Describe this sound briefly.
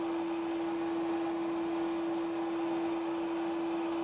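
1000 W Volta clean-air canister vacuum running with a Miele Electro Comfort power nozzle on carpet: a steady motor whine at one pitch over an even rush of air, unchanging throughout.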